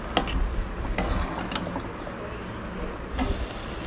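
A metal ladle stirring thick, pressure-cooked rice and milk in a metal pressure cooker, scraping through it and clinking against the pot about four times.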